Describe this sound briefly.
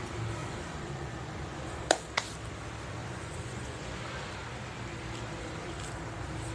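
Steady low background hum.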